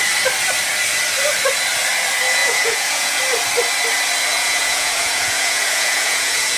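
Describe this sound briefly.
Hair dryer blowing steadily: a constant rushing hiss with a thin high whine.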